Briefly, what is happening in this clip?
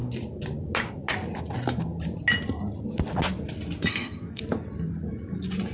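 Hammer striking the metal stakes and wooden form boards at the edge of a cured concrete sidewalk to loosen them for removal. It makes a string of irregular, sharp metallic clinks and knocks.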